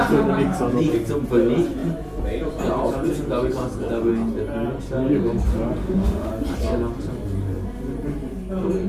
Linz, Österreich - schindler's heuriger
schindler's heuriger, lederergasse 15, 4020 linz
Linz, Austria, 7 January 2015, ~21:00